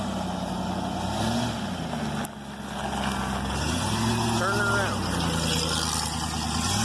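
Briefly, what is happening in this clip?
Small truck's engine revving up and easing off again and again.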